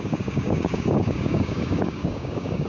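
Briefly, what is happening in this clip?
Heavy earthmoving machinery running, an XCMG hydraulic excavator and dump trucks, with wind buffeting the microphone.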